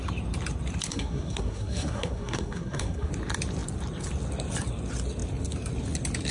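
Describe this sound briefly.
Dogs crunching and chewing dry food off the road: irregular sharp crunches over a steady low rumble.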